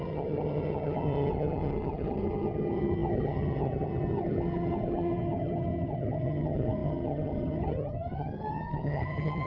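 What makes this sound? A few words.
siren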